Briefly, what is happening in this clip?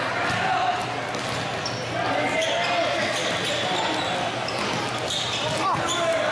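Indoor futsal game in a large echoing hall: players and spectators shouting and calling, with the ball being kicked and bouncing on the wooden court.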